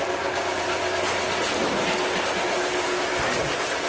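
Loud, steady rush of water pouring through an open sluice gate, mixed with the hum of a boat engine running hard against the current. A few brief knocks come from the wooden hull rubbing against the gate.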